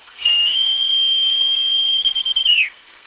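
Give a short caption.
A person whistling shrill high notes.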